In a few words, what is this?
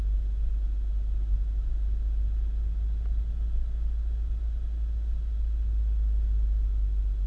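car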